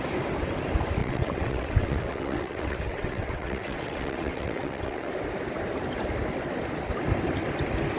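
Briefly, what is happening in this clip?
Shallow sea water washing and trickling over flat rocks and sand at the water's edge: a steady, even rush of moving water with small splashes.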